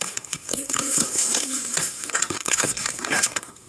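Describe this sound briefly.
Phone handling noise: fingers and hand rubbing and tapping on the phone right at its microphone, giving a busy run of crinkling, crackling and sharp clicks.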